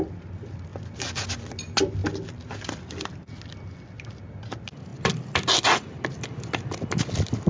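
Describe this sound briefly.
Small, brittle objects being crushed underfoot by flip-flops on concrete: sharp crunches and cracks that come in irregular bursts with pauses between, alongside the scrape and slap of the sandals on the ground.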